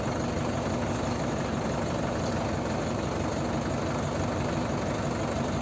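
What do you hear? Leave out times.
Mahindra tractor's diesel engine idling steadily.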